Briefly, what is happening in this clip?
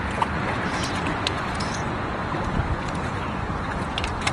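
Steady outdoor background noise, an even wind-like rush.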